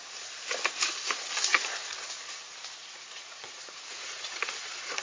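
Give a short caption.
Irregular rustling and crackling of leaves and twigs, with many short sharp snaps scattered through, as a man climbs a slender tree trunk into the canopy.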